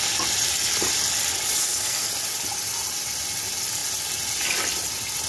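Keema-and-potato masala sizzling in a steel pot with water just poured in: a steady hiss. There is a knock near the end.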